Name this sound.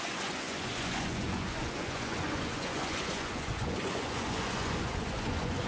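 wind and water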